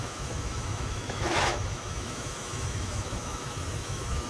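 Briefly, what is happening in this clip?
Brazing torch flame burning steadily on copper refrigerant line, a continuous low rumble and hiss.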